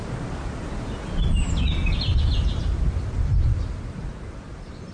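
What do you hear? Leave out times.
Birds chirping now and then over a steady outdoor background noise.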